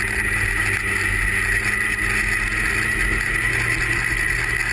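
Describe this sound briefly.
A racing snowmobile's 340 cc two-stroke engine running hard at high revs throughout.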